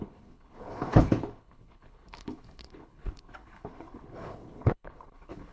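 Cardboard product box being handled and its lid opened: a louder scuff about half a second in, light rubs and taps, and a sharp knock near the end.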